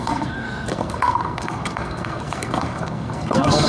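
Pickleball rally: several sharp knocks of paddles striking the plastic ball and the ball bouncing on the court, spaced irregularly less than a second apart. A brief voice is heard near the end, then the sound cuts off abruptly.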